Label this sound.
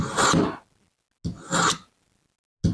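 knife sharpener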